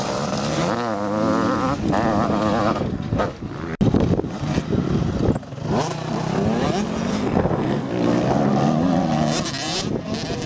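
Motocross bike engines revving, their pitch rising and falling over and over as they accelerate and shift, with more than one bike heard at once at times. The sound breaks off abruptly about three and a half seconds in and picks up again.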